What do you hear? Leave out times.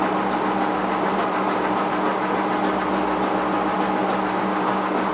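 Monarch 18CY manual lathe running with no cut, its spindle and headstock gearing making a steady hum as the chuck and stainless bar spin.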